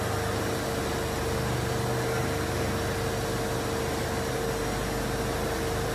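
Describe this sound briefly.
Doosan Mynx 6500 vertical machining center running under power.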